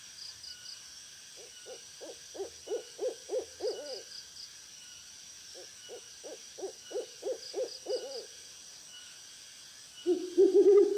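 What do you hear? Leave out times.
Bird calls over a faint, steady high buzz.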